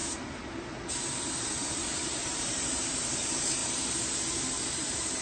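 Paint spray gun spraying primer onto a truck's body panel: a steady hiss of compressed air over a low hum.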